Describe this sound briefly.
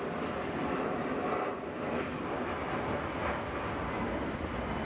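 A fixed-wing aircraft passing overhead.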